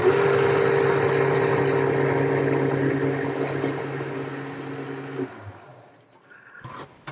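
Boxford metal lathe starting up and running steadily with a motor and gear hum, spinning an aluminium bar in its chuck while the end is deburred. It is switched off about four and a half seconds in and runs down to a stop, followed by a few short clicks.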